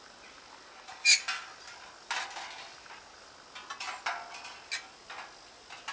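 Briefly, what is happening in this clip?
Copper fish mobile swaying, its metal pieces giving light metallic clinks and knocks.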